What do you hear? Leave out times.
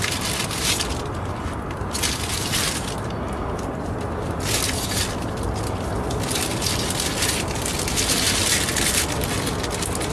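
Hands working tulip bulbs into loose potting soil in a plastic pot: irregular short scratchy, crunching rustles as the bulbs are set down and pressed in.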